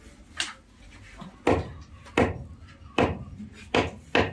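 Large knife chopping raw mithun meat on a wooden log chopping block: a light stroke under a second in, then five sharp, irregularly spaced chops, the last two in quick succession.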